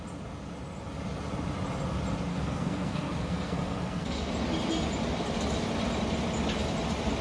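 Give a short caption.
Remora 1000 DC asphalt cold milling machine running, a loud, steady mechanical din of its diesel engine and cutting drum milling off the road surface.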